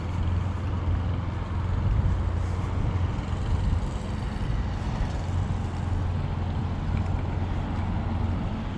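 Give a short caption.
A motor running steadily with a low hum.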